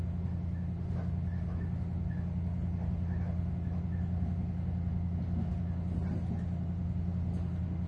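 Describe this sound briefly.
Diesel engine of a 3000-class diesel-electric railcar droning steadily under power, heard inside the moving car.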